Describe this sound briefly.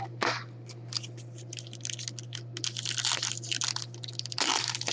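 Foil-wrapped Panini Contenders football card packs being torn open and crinkled by hand, in a string of irregular crackling bursts.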